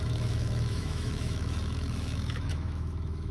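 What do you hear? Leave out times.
Small outboard motor running steadily at trolling speed, a low even hum.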